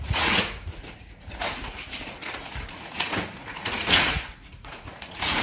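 Wrapping paper being torn and rustled off a gift box by hand, in about five separate rips.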